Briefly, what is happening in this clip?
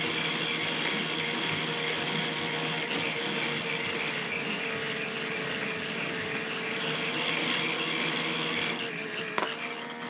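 K'nex electric motors and plastic gear trains of a shaft synchronizer running.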